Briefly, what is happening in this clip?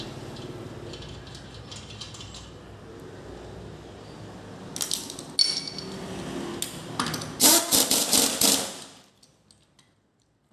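Impact wrench run in several short bursts of rapid hammering, about five in all, with pauses between them, as when wheel nuts are run on or off.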